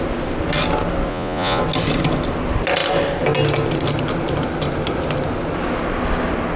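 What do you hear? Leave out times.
Hand tools and clamping hardware clinking and clanking against the cast-iron table and angle plates of a horizontal boring mill, as the finished workpiece's setup is taken apart. Scattered metal knocks and rattles.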